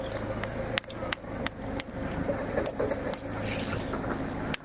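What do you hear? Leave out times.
Steel parts clinking and clattering against each other in metalworking, with many sharp metallic ticks.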